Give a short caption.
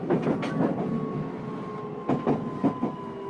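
Running sound inside a JR Kyushu 303 series electric train's motor car, with the wheels clacking over rail joints in pairs and small groups.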